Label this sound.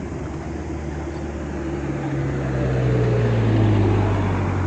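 truck engine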